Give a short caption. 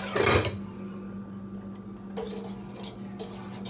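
Clinks and knocks of a knife, wooden cutting board and metal spoon against a stainless steel pot as carrots are scraped in and the stew is stirred.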